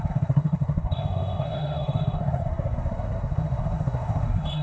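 Small vehicle engine running steadily while under way, heard from on board. A brief high tone sounds about a second in and again near the end.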